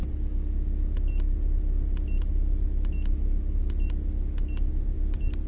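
Handheld OBD2 scan tool (Ancel FX2000) giving short, high key-press beeps as its buttons are pushed to step through menus, about one a second and mostly in quick pairs. A car engine idles steadily underneath with a low hum.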